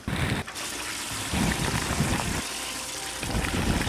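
Water bubbling and sloshing close to the microphone, in surges, in a tub of live crayfish.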